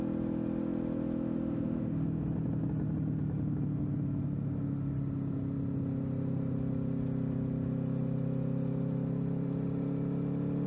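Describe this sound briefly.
Honda VFR800F's V4 engine through an SC Project aftermarket exhaust, riding under way. The exhaust note climbs slowly as the bike gathers speed and drops in pitch at three upshifts.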